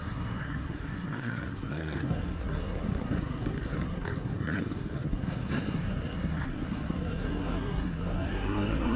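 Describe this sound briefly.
Motocross bike engine heard from a helmet camera while riding, revving up and falling back again and again as the throttle opens and closes, loudest in two long pulls.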